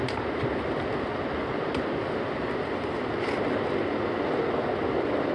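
Cardboard packaging being handled and pulled open by hand, with two sharp crackles, over a steady background noise.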